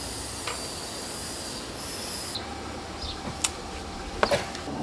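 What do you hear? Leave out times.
A few sharp metallic clicks and taps from hand tools working a small metal fitting on a wooden boat's rail, over a steady background hiss.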